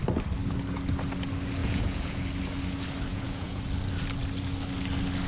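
Wind buffeting an action-camera microphone on a kayak at sea, a dense low rumble with a steady low hum starting under half a second in and a few light clicks.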